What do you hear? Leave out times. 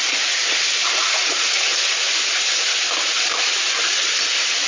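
Steady rain pattering.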